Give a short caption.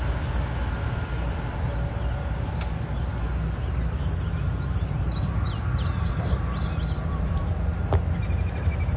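Evening outdoor ambience: a steady low rumble with a constant chorus of insects.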